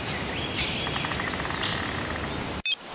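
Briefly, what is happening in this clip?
Edited commercial soundtrack.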